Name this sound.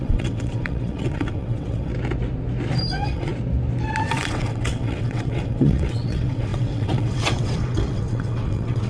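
packaging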